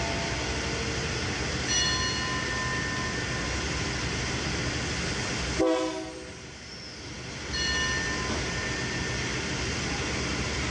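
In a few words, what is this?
train engine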